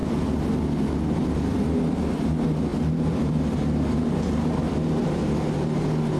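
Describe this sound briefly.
Turbocharged 2.5-litre engine of a 1997 BMW E36 compact race car running at idle.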